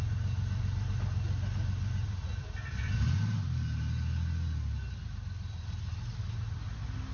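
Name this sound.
car engine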